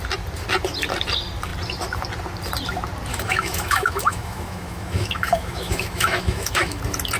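Light, irregular drips and small splashes of water as a dog noses and paws at the water in a shallow paddling pool.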